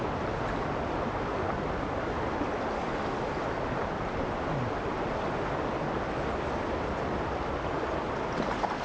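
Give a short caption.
Fast-flowing river water rushing steadily over a riffle, a constant wash of white water.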